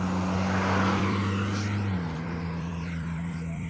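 A motor vehicle passing close by on the road: rushing tyre noise swells and fades, over a steady engine drone that drops slightly in pitch a little over two seconds in as it goes past.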